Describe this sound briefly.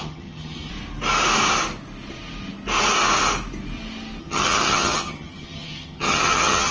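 A man blowing up a large latex balloon by mouth.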